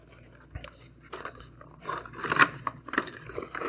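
Knife box and packing material being handled and opened: irregular rustling, crinkling and scraping, sparse at first and busier and louder from about two seconds in.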